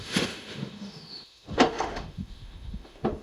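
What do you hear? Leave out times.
A knife cutting asparagus spears on a plastic cutting board, a few sharp separate knocks.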